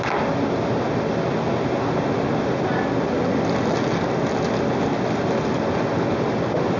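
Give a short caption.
Plastic bag of baby carrots being handled and opened, crinkling faintly, with a few sharp knocks.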